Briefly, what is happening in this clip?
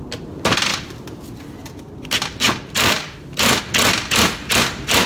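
Cordless impact driver with a socket on an extension, run in short bursts.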